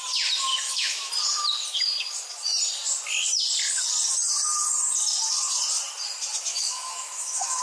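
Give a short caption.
A chorus of songbirds chirping and twittering, many quick high calls overlapping, some sweeping downward.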